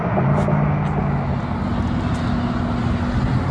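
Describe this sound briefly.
Steady rumble of road traffic on the highway bridge.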